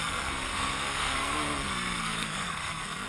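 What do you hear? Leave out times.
Yamaha YZ250F dirt bike's 250 cc four-stroke single-cylinder engine, heard from a helmet camera, revving up and falling back again and again as the rider works the throttle and gears.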